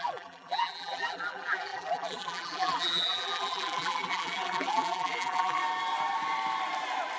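Sneakers squeaking on a hardwood gym floor, a sharp squeal right at the start and shorter chirps after it, with a basketball bouncing and players and spectators calling out in a large gym.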